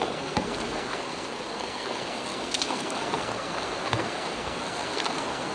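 Steady rush of river rapids just ahead of a canoe, with a few brief splashes and knocks from paddle strokes.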